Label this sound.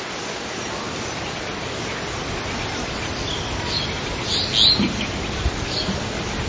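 bird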